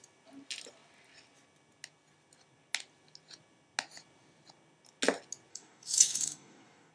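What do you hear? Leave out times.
A teaspoon clicking and clinking against small containers while blueberry jam is spooned out.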